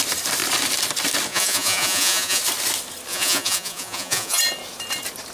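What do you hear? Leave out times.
A black plastic grow bag rustling and crinkling, and dry compost scraping, as hands firm a courgette plant into the bag. The noise comes in bursts.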